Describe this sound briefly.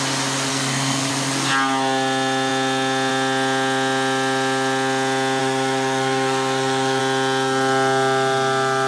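Tormach CNC mill driving a 3/4-inch ShearHog indexable cutter as it rough-mills a metal plate under mist coolant.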